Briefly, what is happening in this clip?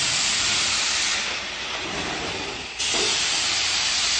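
Rug-cleaning extraction machine running.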